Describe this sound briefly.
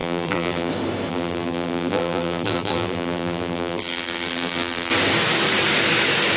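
Egg-and-flour flatbread batter poured into a hot oiled nonstick frying pan: a few light clinks of a ladle against the bowl.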